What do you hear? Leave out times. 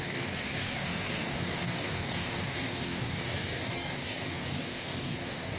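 Heavy monsoon rain pouring steadily onto a street and trees, an even hiss that swells and eases slightly, mixed with tyres swishing as vehicles pass on the flooded road.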